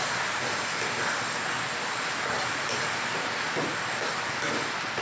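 Dry fish and potato bhuna sizzling in oil in a kadai, with a steady hiss and a metal spatula scraping the pan a few times as it is stirred. The water has cooked off, so the mixture is frying dry.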